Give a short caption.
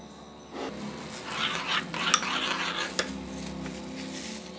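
A spoon stirring a wet mixture in a bowl, scraping and clinking against its side, with a few sharp knocks.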